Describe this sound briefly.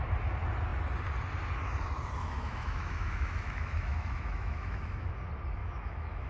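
Jet airliner engine noise fading as the aircraft moves away, over a steady low rumble.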